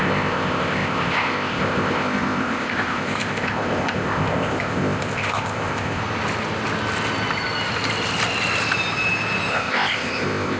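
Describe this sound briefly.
A steady low engine drone under a constant wash of wind and water noise.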